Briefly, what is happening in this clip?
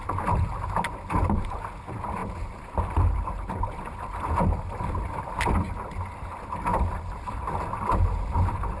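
A paddled canoe crossing choppy water: gusty wind rumbling on the microphone, water rushing and slapping along the hull, and occasional sharp knocks scattered through.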